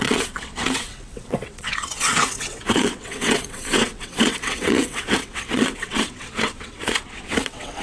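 Close-miked mouth crunching ice cubes, about two crunches a second.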